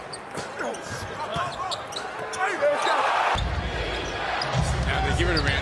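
Live basketball game sound in an arena: the ball bouncing on the hardwood court and shoes squeaking under a murmur of crowd noise. A fuller, lower crowd rumble comes in at about three and a half seconds.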